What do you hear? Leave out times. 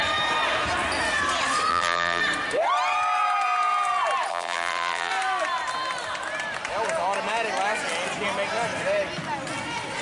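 A basketball bounces on a hardwood gym floor during play, amid constant overlapping chatter and shouts from players and spectators.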